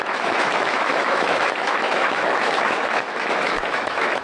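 A roomful of people applauding, many hands clapping in a dense, steady patter.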